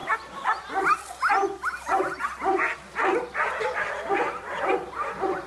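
Dogs barking in a quick repeated series, about two barks a second, faint.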